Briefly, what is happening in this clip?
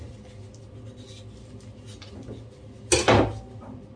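Kitchen knife paring the skin off taro roots: scattered light scrapes and clicks of the blade.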